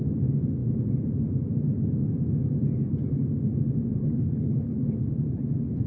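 Steady low roar of jet engines and rushing air heard inside the cabin of an Airbus A320-family airliner climbing out after takeoff.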